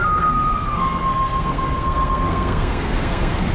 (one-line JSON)
{"title": "Dazhong St., Tamsui Dist., New Taipei City - Walking on the road", "date": "2016-04-07 17:51:00", "description": "Walking on the road, Traffic Sound, Garbage trucks, Go into the Sunset Market", "latitude": "25.18", "longitude": "121.45", "altitude": "46", "timezone": "Asia/Taipei"}